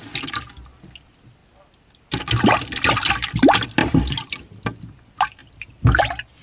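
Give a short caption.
Water splashing and sloshing in a plastic bucket as a hand reaches in among caught trout, in irregular bursts with short pauses between them.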